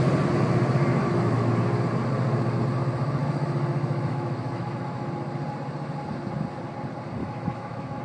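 NJ Transit PL42AC diesel-electric locomotive pushing its Comet V train away from the platform: a steady engine drone and wheel noise that gradually fade as it recedes, with a couple of faint clicks near the end.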